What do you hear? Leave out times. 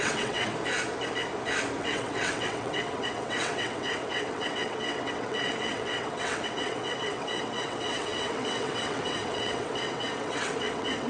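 Small geared drive motors of a Robbo educational robot whining steadily, with rapid, irregular clicking as the robot jerks along in short stop-start moves, switching its motors on and off to follow a white line.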